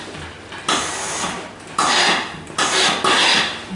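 Steam-generator iron pushed across a cotton lab coat on an ironing board in about four short strokes, each a noisy swish that starts sharply and fades.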